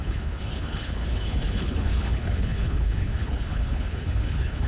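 Wind buffeting the microphone: a steady, loud low rumble with no distinct event.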